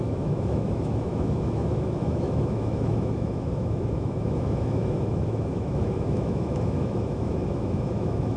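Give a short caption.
Steady in-flight cabin drone of a Bombardier CRJ-900: noise from its rear-mounted General Electric CF34 turbofans and the airflow, heard from a seat inside the cabin. A few faint steady tones sit over the even rumble.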